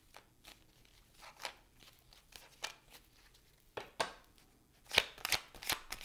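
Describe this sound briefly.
A tarot deck being shuffled by hand.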